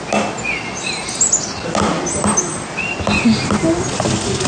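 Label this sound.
frying food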